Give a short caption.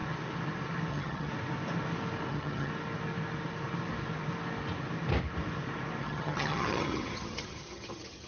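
Air fryer fan running with a steady hum.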